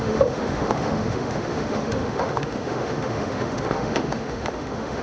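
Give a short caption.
Heavy rain from a supercell thunderstorm falls steadily, with many sharp drop taps against the window glass.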